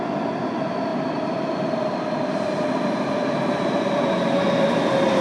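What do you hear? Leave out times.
Madrid Metro series 3400 electric train running into the station, its motors whining in several tones that fall steadily in pitch as it slows over the rumble of the wheels.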